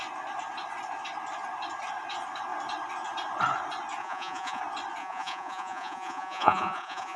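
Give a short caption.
A mechanical clock ticking evenly and quietly over a steady hum.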